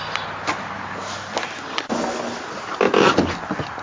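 Scattered light knocks and scrapes over a faint background, with a louder cluster of them about three seconds in.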